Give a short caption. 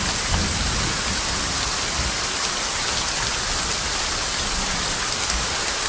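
Steady rain falling in an Amazon Basin downpour, an even hiss of drops.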